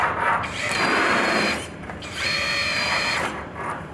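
Electric hydraulic pump of a Double E E111-003 1:14-scale RC Volvo EC160E excavator whining in two runs of about a second each as the arm moves. The system is under load to test the relief pressure just raised at the adjusting screw.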